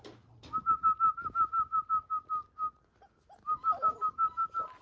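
Quick runs of short whistled notes at one steady pitch, about five a second. There are three runs, broken by pauses of about a second, and the last ends on a lower falling note.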